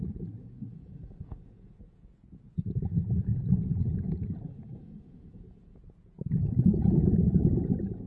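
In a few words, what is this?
scuba bubbles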